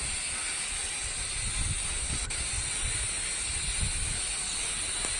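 Angle grinder with a cutting disc running steadily while cutting a groove down a brick-and-mortar wall: a steady high whine over gritty hiss.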